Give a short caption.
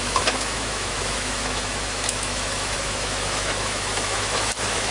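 Compact excavator's diesel engine running steadily while its bucket tears into a beaver dam, with sticks and branches cracking and snapping now and then. Water rushes through the opened dam.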